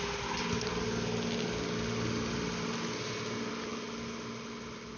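A steady hum with a low pitched drone in it. A few sharp clicks of the phone being handled come at the start and again just under a second in, and the hum fades near the end.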